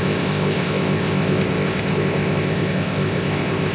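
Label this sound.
wood chipper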